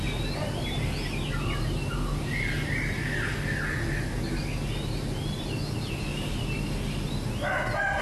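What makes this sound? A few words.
rooster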